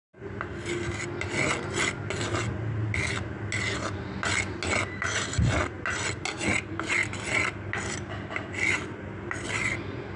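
Wooden spatula scraping and stirring vegetables in a clay pot, an irregular run of rasping strokes about two a second that stops near the end.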